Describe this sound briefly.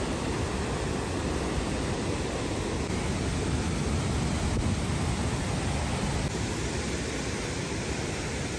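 Athabasca Falls, a large waterfall pouring into a narrow rock gorge: a loud, steady rush of water, heaviest in the low end.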